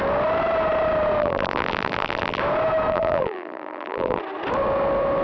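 X-class racing quadcopter's motors and propellers whining in flight, the pitch rising and falling with the throttle. The whine drops low a little past halfway, climbs back up, then cuts off suddenly near the end.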